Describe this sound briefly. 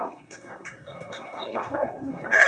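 A mixed flock of chickens and pigeons calling: hens clucking and pigeons cooing, dotted with short clicks.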